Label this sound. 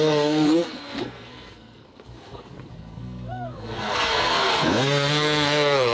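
dirt bike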